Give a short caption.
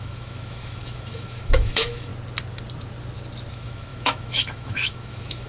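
Scattered sharp clicks and knocks over a steady low hum.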